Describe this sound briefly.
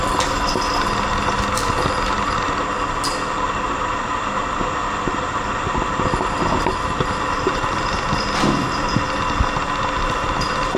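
Steady mechanical hum with a few short, light clicks and taps scattered through it.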